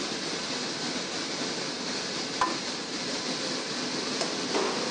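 Steady rushing background noise of a commercial kitchen, with two short sharp clicks, about two and a half and four and a half seconds in.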